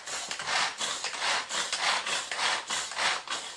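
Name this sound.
scraping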